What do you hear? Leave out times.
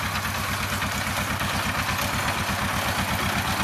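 Tractor engine running with an even, low chugging beat as the tractor drives up.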